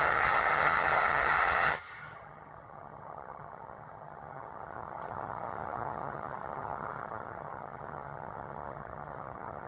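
A CO2 cryo gun, fed liquid CO2 from an upside-down tank through a high-pressure hose, fires one loud hissing jet for about two and a half seconds, then cuts off suddenly. A quieter steady outdoor background noise follows.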